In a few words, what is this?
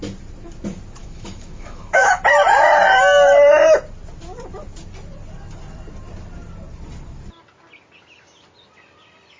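rooster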